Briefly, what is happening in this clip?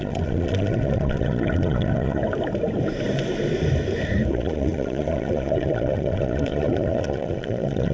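Scuba diver's breathing heard underwater through a camera housing.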